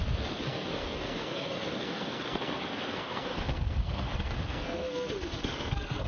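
Hurricane wind and heavy rain lashing down in a steady rush, with strong gusts hitting the microphone as deep rumbles at the start and again about three and a half seconds in.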